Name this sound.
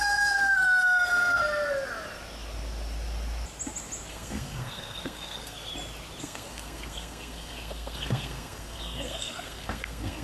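rooster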